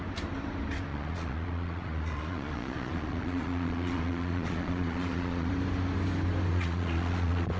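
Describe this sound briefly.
Rita/Windy industrial exhaust fan running behind a louvered vent.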